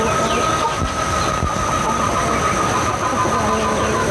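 Rural morning outdoor ambience: chickens clucking with small birds calling, over a steady high-pitched note that runs through the whole stretch.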